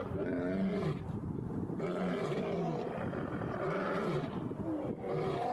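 A male lion roaring: a long run of repeated roars, one after another.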